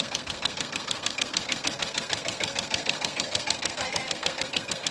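Wooden river boat's engine running steadily, firing in an even beat of about seven strokes a second.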